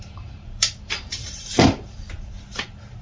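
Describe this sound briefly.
Camera tripod being handled and adjusted: a few light clicks and clacks from its legs, plastic leg braces and locks.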